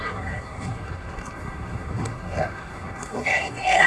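Voices over steady low outdoor background noise: a faint high-pitched voice at the start, then louder high-pitched calling voices near the end.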